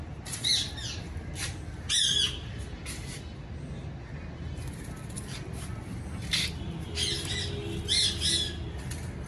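Ringneck parakeet giving short, harsh squawks, about six of them spread out, the loudest about two seconds in, over a steady low hum.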